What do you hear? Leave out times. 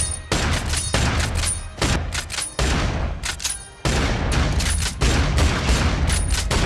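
Film battle sound: rapid, almost unbroken rifle fire mixed with blasts and a deep rumble, broken by a few brief pauses.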